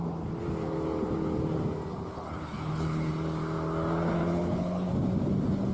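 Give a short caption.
Saloon race car's engine at speed as the car comes through a corner and passes.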